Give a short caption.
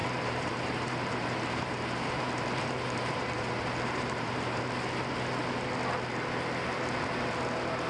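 Combine harvester running as it harvests corn: a loud, steady machine drone with several constant hums, picked up by a camera mounted on the machine.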